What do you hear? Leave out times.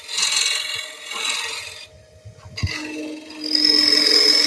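A turning gouge cutting the outside of a spinning wooden bowl blank on a wood lathe: the rasping hiss of shavings coming off in several passes, with two short pauses, over the steady hum of the lathe.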